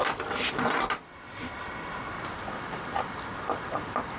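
Light metallic clicks and scraping of a screwdriver and pliers working the screw terminal on a heat gun's heating element in the first second, then four short ticks three to four seconds in as the element's metal frame and coiled tungsten wire are handled.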